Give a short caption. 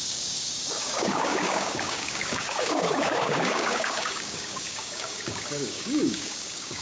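Kayak paddle splashing in the river.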